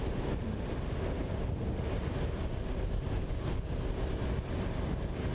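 Motorcycle running at a steady cruising speed under heavy wind rush on the microphone, with a faint steady engine hum beneath the wind.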